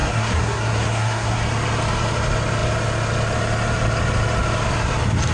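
A vehicle engine idling steadily with a low, even hum, most likely the towing pickup left running on the roadside.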